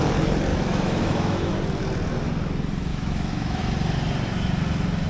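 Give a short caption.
Street traffic, with motor vehicle engines running close by as a steady low rumble.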